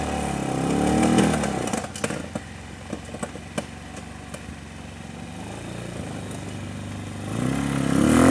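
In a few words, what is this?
ATV engine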